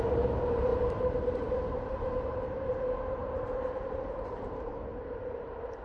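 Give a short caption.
Market-Frankford Line elevated train passing overhead on its steel structure.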